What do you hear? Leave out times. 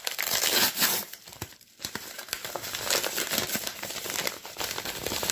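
A mail-order package being opened by hand: packaging crinkling and tearing.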